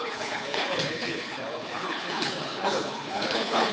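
Overlapping voices of people in a large gym, with a few short, sharp knocks from weights or equipment, two of them in quick succession near the end.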